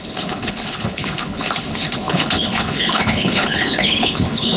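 Cable plugs clicking and rattling as they are handled and pushed into the rear sockets of a Yaesu FT-857D radio, with scattered sharp clicks over a steady rustle of the cables.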